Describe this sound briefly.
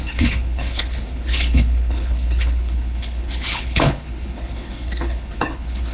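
Kitchen handling sounds as onion quarters and garlic and ginger slices are packed into a cheesecloth bag: scattered light clicks and knocks of food pieces and plate.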